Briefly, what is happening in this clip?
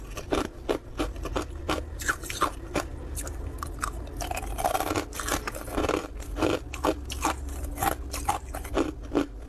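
Ice being bitten and crunched between the teeth close to the microphone.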